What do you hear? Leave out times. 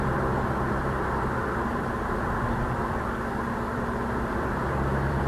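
Steady road and engine noise inside a Volkswagen Scirocco cruising at motorway speed.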